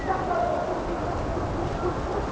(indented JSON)
{
  "title": "Lithuania, Utena, mike pointed to the town...",
  "date": "2011-03-31 11:40:00",
  "description": "just stood on the highest place amongst the pine trees and pointed recorder to the town across the park",
  "latitude": "55.50",
  "longitude": "25.60",
  "altitude": "108",
  "timezone": "Europe/Vilnius"
}